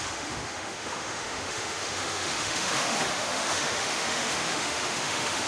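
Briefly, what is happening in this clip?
Sea waves washing onto a sandy beach, mixed with wind blowing on the microphone.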